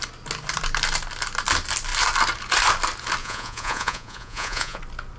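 Foil wrapper of a trading-card pack crinkling and tearing as it is opened, a run of quick crackles that is loudest about two to three seconds in and then dies away.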